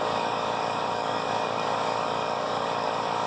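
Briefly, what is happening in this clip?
Champion 3500-watt portable generator running steadily under load while it powers a Ridgid twin-tank portable air compressor that is pumping.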